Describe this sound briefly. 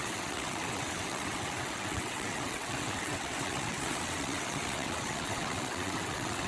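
Wide river waterfall and rapids rushing: a steady, deep wash of water noise.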